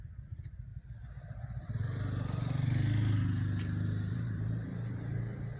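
Street traffic, with a motor vehicle's engine passing close by. Its low engine note grows louder about one and a half seconds in, is loudest near the middle, then fades away.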